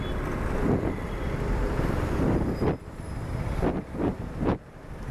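KTM Duke motorcycle riding through city traffic: engine and road noise, with surrounding traffic, as the bike slows and pulls up to a stop.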